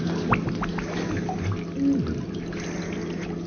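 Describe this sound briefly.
Liquid bubbling and dripping in glass laboratory apparatus: a continual scatter of small drips and gurgles over a steady low hum.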